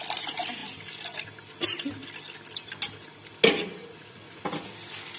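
Water pouring from a clear jug into an aluminium cooking pot, the splashing fading within the first second or two. It is followed by a few sharp knocks and clinks, the loudest a little past halfway.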